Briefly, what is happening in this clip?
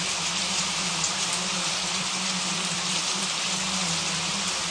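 Steady, heavy rain falling.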